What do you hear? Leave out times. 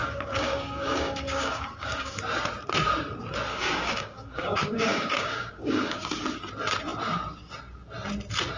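A kitchen knife sawing and scraping through a corrugated cardboard box and its tape, with the cardboard rustling and flaps being pulled apart. The cutting comes as irregular scrapes and sharp clicks.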